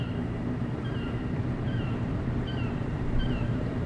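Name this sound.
gull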